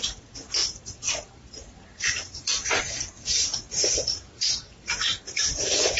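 Close-miked eating with the hands: a faint, irregular run of short wet clicks and smacks from chewing and from fingers working rice and curry on a plate.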